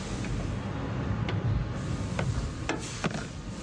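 A handful of sharp metallic clicks and taps as a 12mm spanner works at a Toyota Hilux's bonnet hinge bolts and is handled around the hinge, the two loudest close together near the end. A steady low hum runs underneath.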